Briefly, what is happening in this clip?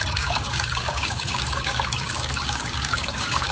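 Water steadily trickling and splashing in a homemade tiered fountain: pumped water runs from a pipe outlet into stacked terracotta plant saucers and spills over into the pot of water below.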